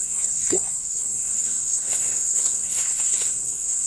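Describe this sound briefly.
Steady high-pitched drone of insects.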